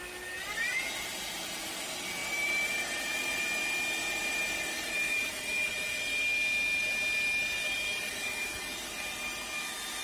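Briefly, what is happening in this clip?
Bernardo BF 35 BDC drill-milling machine's variable-speed spindle drive running up.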